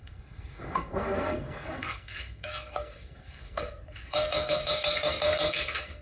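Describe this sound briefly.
Metal clinks and knocks of tools and parts as the front wheel of a dirt bike is taken off: axle, spacers and wheel being handled.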